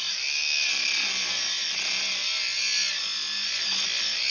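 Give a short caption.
Handheld power tool running, its motor pitch wavering up and down as it works.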